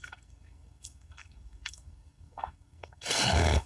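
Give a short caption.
Chewing with crunchy, clicky mouth sounds close to the microphone, in short scattered bites.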